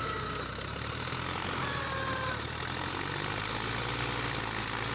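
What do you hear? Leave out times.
Mahindra 265 tractor's three-cylinder diesel engine running under load as it tries to pull a trolley with a full water tank out of mud, the tractor's wheels bogged down.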